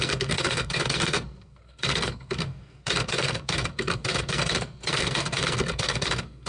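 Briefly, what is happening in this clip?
Typewriter being typed on: fast runs of sharp key-strike clicks, broken by several short pauses.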